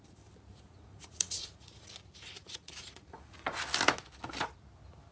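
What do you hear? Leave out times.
Pages of a spiral-bound sketchbook being turned: paper rustling in two bursts.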